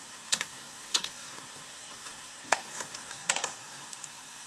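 About six separate clicks from a computer keyboard, irregularly spaced, over a low steady hiss.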